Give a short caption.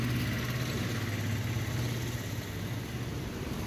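A motor vehicle engine running steadily, a low hum that swells and eases a little.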